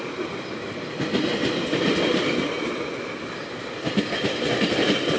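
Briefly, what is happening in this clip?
GO Transit bilevel passenger coaches rolling past close by: a steady rumble of wheels on rail.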